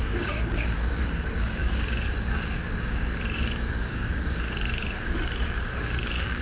桃米紙教堂, 桃米里桃米巷 - Frogs chirping
Frogs chirping, Traffic Sound
Nantou County, Puli Township, 桃米巷52-12號, 18 April